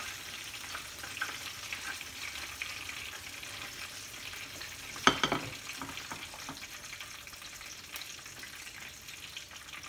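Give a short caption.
Sliced onions sizzling in a small pan of oil, soy sauce and kalamansi over a gas flame, a steady crackling hiss.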